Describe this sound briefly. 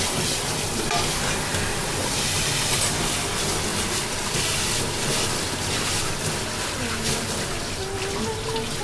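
Pork and vegetables sizzling as they are stirred in a pot for pork miso soup (tonjiru).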